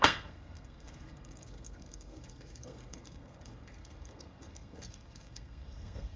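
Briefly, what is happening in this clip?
Irregular metallic clicks and clinks of an open-end spanner working the outlet bolts off a stainless steel screw pump, with several duller knocks of tools and parts being set down on the workbench.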